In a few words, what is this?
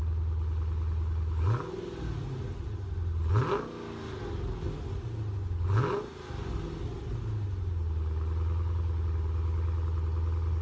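car engine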